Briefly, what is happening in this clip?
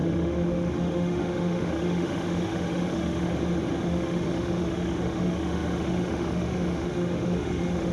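Big diesel engines of a Hitachi 3600 mining excavator and a haul truck running steadily.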